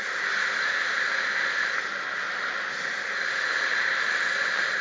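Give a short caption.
Jet ski engine running with a rush of wind and water.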